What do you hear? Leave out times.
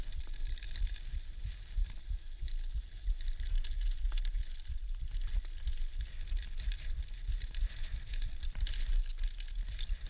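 Mountain bike ridden over a rough dirt trail, heard from the rider's own bike: a constant low rumble with dense rattling and clicking from the bike over the bumps.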